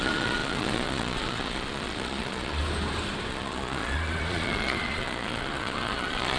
Berlin, Dircksenstr. - christmas fun fair rollercoaster
christmas market fun fair, small rollercoaster called Wilde Maus.
Berlin, Deutschland